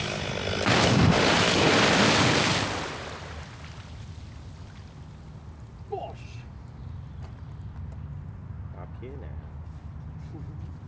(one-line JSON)
{"title": "Durweston, Dorset, UK - Tree Felling", "date": "2012-06-26 18:35:00", "description": "Chainsaw felling a large tree into water.", "latitude": "50.88", "longitude": "-2.20", "altitude": "39", "timezone": "Europe/London"}